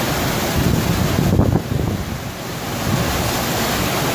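Steady rush of water from a FlowRider surf simulator, its pumped sheet of water pouring up the ramp, with wind on the microphone. The rushing dips briefly about two seconds in.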